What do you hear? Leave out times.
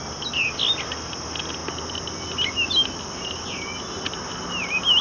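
A steady, high-pitched drone of an insect chorus.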